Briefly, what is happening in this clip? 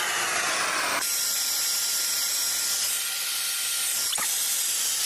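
Hand-held electric hair dryer blowing steadily on wet hair, its hiss shifting in tone as it is moved around the head.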